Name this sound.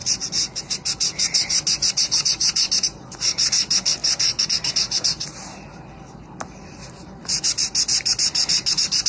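marker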